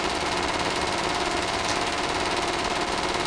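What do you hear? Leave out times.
8mm film projector running with a steady mechanical clatter.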